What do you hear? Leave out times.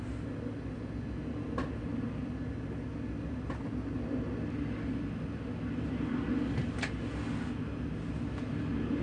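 Boeing 747 jet engines running at high thrust in a steady, loud roar, their blast pushing at vehicles parked behind the jet. A few sharp clicks stand out from the roar.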